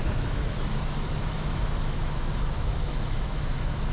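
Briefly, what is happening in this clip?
Car engine running with a steady low rumble, heard from inside the car's cabin while it waits or creeps forward in a drive-thru lane.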